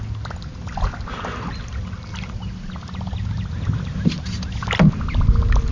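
A single sharp knock against the canoe about four and a half seconds in, then a fast, even run of fine clicks from a fishing reel being wound in.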